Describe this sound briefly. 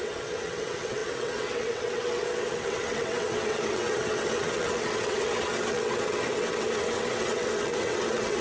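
Ruwac FRV200 air-powered explosion-proof industrial vacuum running, its hose drawing coal dust off overhead structure.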